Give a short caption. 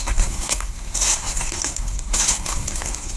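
Thick white slime being pressed, stretched and pulled apart by hand, making dense sticky crackles and small pops.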